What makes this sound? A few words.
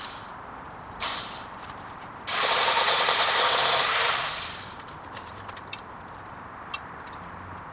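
electric pole saw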